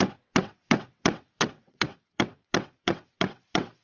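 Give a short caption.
A hammer with a flashlight taped to it drives 12-penny nails into a pressure-treated 2x4.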